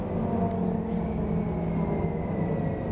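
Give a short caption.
City bus driving along, heard from inside the passenger cabin: steady engine and road noise whose tone shifts slightly with speed.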